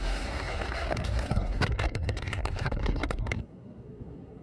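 Heavy rumbling noise with a rapid run of sharp cracks and pops from an explosion's smoke-filled aftermath, cutting off suddenly about three and a half seconds in to a much quieter steady hiss.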